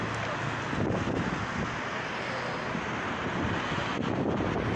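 Steady road traffic noise from cars circling a motorway-exit roundabout, with gusts of wind buffeting the phone microphone twice. The audio cuts out for an instant near the end.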